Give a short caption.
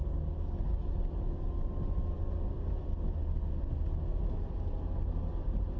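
Car driving on a wet road, heard from inside the cabin.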